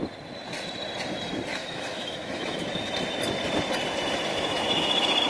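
English Electric Class 20 diesel locomotive No. 20020 and its coaches rolling slowly past, with a steady high-pitched wheel squeal that slowly falls in pitch and sharp clicks as the wheels cross the pointwork. The rumble grows louder as the locomotive draws close.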